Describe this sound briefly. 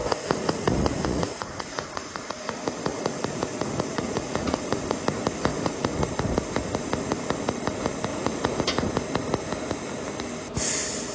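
DC pulsed TIG welding arc from an Everlast Hurricane 220 MTS-C on thin-gauge stainless steel, buzzing in a steady, even pulse rhythm.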